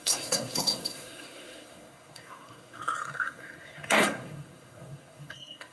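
Glass tea glasses in metal holders clinking sharply several times as they are set down on a brick stovetop, then a short rising sound of liquid filling a vessel, a loud knock about four seconds in, and a few small clicks near the end.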